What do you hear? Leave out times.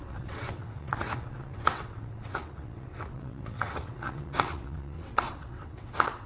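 Chef's knife slicing red onions on a wooden cutting board.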